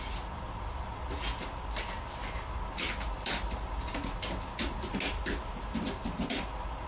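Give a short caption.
Scattered light knocks and clicks at irregular intervals, about a dozen in all.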